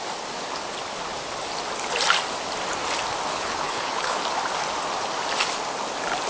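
Small waves lapping and washing against a lakeshore, a soft steady wash with one brief louder rush of noise about two seconds in.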